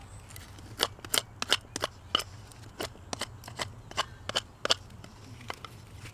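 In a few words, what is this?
knocking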